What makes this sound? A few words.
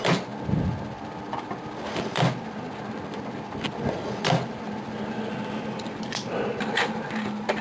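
plastic sheet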